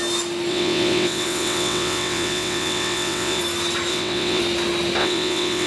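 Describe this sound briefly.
Table saw running while making bevelled rip cuts through hardwood strips: a steady motor hum with a high whine over the noise of the blade in the wood.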